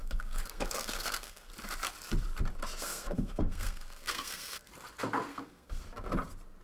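Plastic wrapping being torn off and crumpled by hand while a trading-card box is opened: irregular crinkling and crackling with a few sharper clicks.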